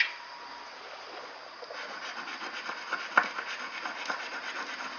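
A coin scratching the silver scratch-off panel of a paper card, rubbing back and forth in quick short strokes that start about two seconds in, with one sharper click partway through.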